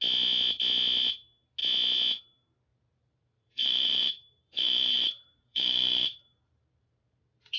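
System Sensor SpectrAlert Advance P2R fire alarm horn sounding loud half-second blasts in the temporal-three evacuation pattern: three blasts, a pause, then three more. It has been set off from a Fire-Lite BG-12L pull station.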